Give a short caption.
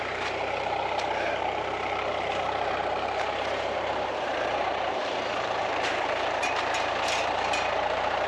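Tractor engine running steadily, its pitch shifting a few times as the engine speed changes.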